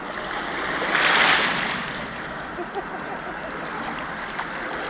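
Sea water washing and lapping with a steady noise of wind on the microphone, swelling to a louder rush about a second in.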